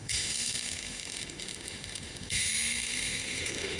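Wheels of a Hot Wheels 1968 Mercury Cougar die-cast car flicked twice by finger. Each flick is a sharp click followed by a faint whir that fades as the wheel spins down on its dry, unlubricated axle.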